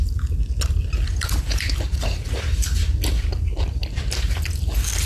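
A person chewing a mouthful of stuffed paratha close to the microphone, with irregular wet mouth clicks over a low steady rumble.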